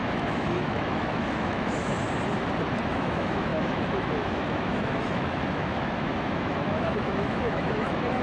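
Niagara Falls: a steady, loud rush of falling water that never lets up, with faint voices of people nearby.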